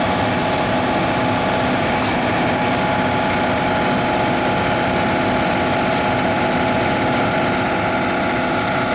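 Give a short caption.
Volvo EC460BLC crawler excavator's diesel engine running steadily.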